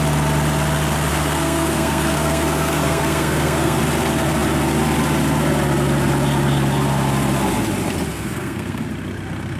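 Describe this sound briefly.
Kubota L5018 tractor's diesel engine running under load as it drives a Maschio rotary tiller through wet paddy mud.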